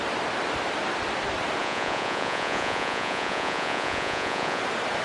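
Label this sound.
river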